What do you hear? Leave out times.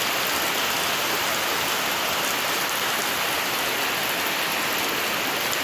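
Heavy rain falling steadily, splashing into puddles on waterlogged ground.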